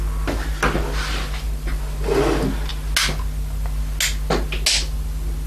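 Sharp clicks, three of them about a second apart in the second half, with soft rustling in between, as gold bullet connectors and their heat-shrink-sleeved motor wires are handled. A steady low hum runs underneath.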